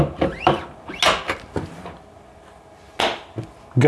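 Several sharp clicks and knocks from the repair tools and phone being handled on a desk. There are about six in the first two seconds and two more a little after three seconds in.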